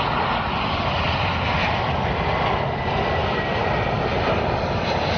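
Jet airliner on final approach passing low, its engines a loud steady rumble with a faint whine on top. The sound cuts in abruptly just after the start.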